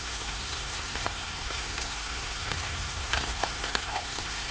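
Mixed vegetables, onion and garlic frying in oil in a skillet as cooked white rice is added: a steady sizzling hiss with scattered small crackles.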